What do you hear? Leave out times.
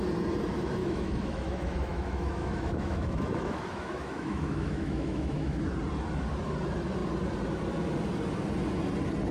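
DAF XF480's PACCAR MX-13 six-cylinder diesel idling steadily, heard from inside the cab.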